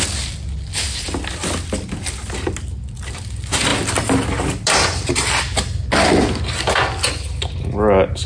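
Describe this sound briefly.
Packaging being handled: plastic wrap rustling and cardboard box flaps, with several sharp knocks as a new orbital polisher is taken out of its box.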